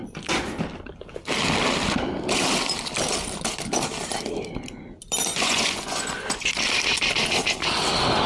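Costume jewelry being sifted by hand: metal pieces, chains and beads clinking and rattling against each other in a pile. It comes in two long runs of quick small clinks, with a short break about five seconds in.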